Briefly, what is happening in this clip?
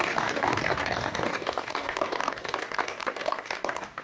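Audience applauding.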